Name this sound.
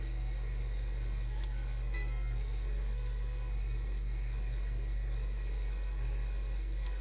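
cooking appliance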